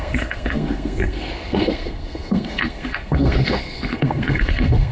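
Footsteps and scattered light knocks and creaks from someone walking through the debris-strewn interior of an abandoned railway carriage, with a cluster of sharper knocks about halfway through.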